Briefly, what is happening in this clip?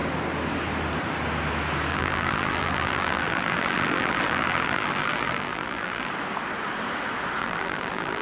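JAS 39 Gripen fighter's single Volvo RM12 turbofan on landing approach, a loud, steady jet rush.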